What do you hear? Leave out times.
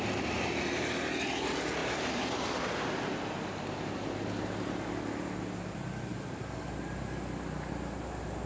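Road traffic.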